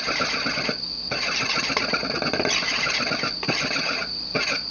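Wire whisk beating runny pancake batter in a ceramic bowl, a fast run of scraping and clinking as the wires hit the bowl, with short pauses about a second in and near the end. A steady high-pitched whine sits underneath.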